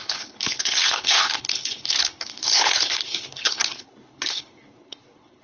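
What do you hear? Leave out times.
Baseball card pack wrapper being torn open and crinkled by hand.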